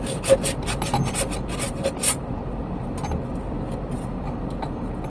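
Metal-on-metal scraping and clicking from a homemade steel pilot-bearing puller being turned and seated by hand against a flywheel, a rapid run of clicks that stops about two and a half seconds in. A faint click follows near the end.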